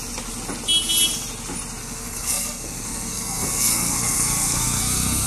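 Heavy multi-axle lorry's diesel engine running at low revs as it creeps round a tight bend. A motorcycle passes close by, and the sound grows louder from about four seconds in.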